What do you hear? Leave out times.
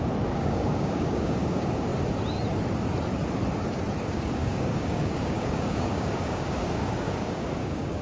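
Pacific Ocean surf breaking and washing up the beach, a steady rush of noise with no break.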